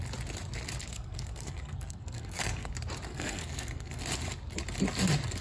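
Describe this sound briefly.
Packaging crinkling and rustling as a plush toy is unwrapped from its package.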